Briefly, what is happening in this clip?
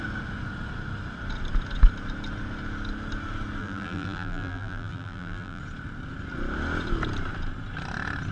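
Off-road vehicle engine running on the move over rough ground, with a steady whine on top. The engine pitch rises and falls a few times as it speeds up and slows.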